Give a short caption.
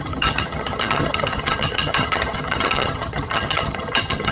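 Wooden spinning wheel turning while yarn is spun, giving a continual run of small, irregular clicks and knocks from its moving parts.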